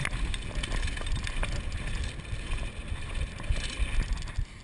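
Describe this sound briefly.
Kona Supreme Operator downhill mountain bike ridden fast down a dirt trail: tyres rolling over dirt and stones, with wind buffeting the camera's microphone as a steady rumble. Sharp knocks and rattles from the bike over bumps and landings come now and then.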